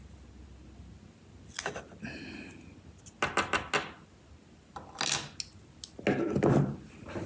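After a quiet second or so, a run of sharp metallic clicks and clinks: pliers working a freshly cut metal key out of a plastic 3D-printed key holder. The key clinks as it is set down on a wooden table.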